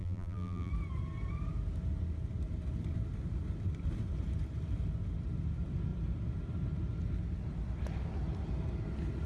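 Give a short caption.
Jet airliner cabin noise during landing and rollout on the runway, heard from a window seat over the wing.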